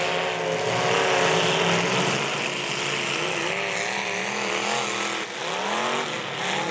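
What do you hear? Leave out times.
Several demolition derby cars' engines running hard and revving, their pitch rising and falling over one another.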